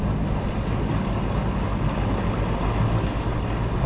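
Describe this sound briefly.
An engine idling steadily, a constant low hum, with wind noise on the microphone.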